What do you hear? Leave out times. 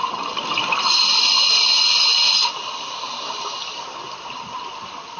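A scuba diver breathing underwater through an open-circuit regulator.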